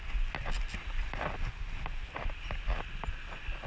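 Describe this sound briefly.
Riding a city bicycle with a wire basket: a steady low rumble of wind and road noise on the microphone.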